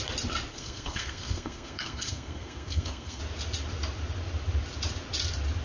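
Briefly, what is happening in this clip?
A kitten batting and clawing at a feather toy on a wire spring fixed to a carpeted scratching pad: irregular clusters of scratching, clicking and rattling.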